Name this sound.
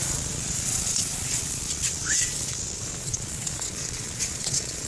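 ambience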